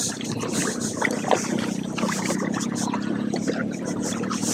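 Water trickling and dripping around a kayak, with scattered small ticks and knocks over a steady hiss.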